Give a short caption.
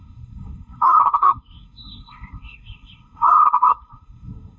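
Zebra dove (perkutut) lure call.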